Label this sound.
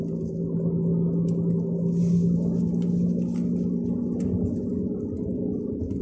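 bus engine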